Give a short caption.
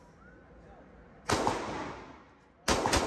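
A semi-automatic handgun fired indoors.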